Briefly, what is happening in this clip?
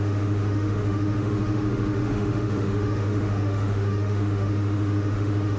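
The twin Austro AE300 turbodiesel engines and propellers of a 2020 Diamond DA42 VI in cruise flight, heard inside the cabin as a steady, even drone.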